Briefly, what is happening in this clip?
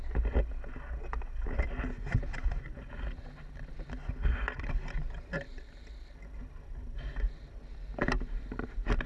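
Wind buffeting an action camera's microphone in flight on a tandem paraglider: a steady low rumble with louder gusts of rushing noise, mixed with frequent clicks and rubbing from the hand-held camera pole.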